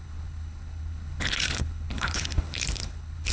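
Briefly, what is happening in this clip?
Hands pushing and mixing a heap of small plastic LEGO pieces.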